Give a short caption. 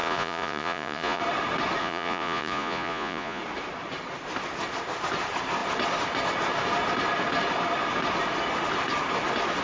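A 7mm O gauge model freight train rolling on Peco set track.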